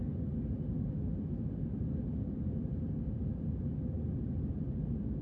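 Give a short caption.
Steady cabin noise inside an Airbus A320 in its climb: the even roar of the twin turbofan engines and rushing air, with a steady hum running through it.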